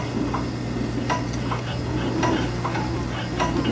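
Turn-signal flasher of a 1972 Chevrolet K25 ticking faintly, a click for on and a click for off, four pairs a little over a second apart. The flash is slow, which the owner traces to a front turn-signal bulb not seated all the way in its socket.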